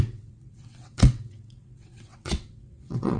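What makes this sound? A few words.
trading cards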